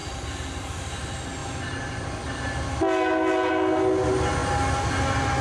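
GE ET44AH diesel locomotive at the head of a loaded coal train approaching and passing, its engine a steady low rumble that grows louder as it nears. About two and a half seconds in its horn sounds one blast of a little over a second, the loudest thing here.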